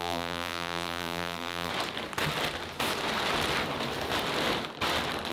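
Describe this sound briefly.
Plastic shipping bag rustling and crinkling loudly, with many quick crackles, as it is torn open and pulled off a bean bag.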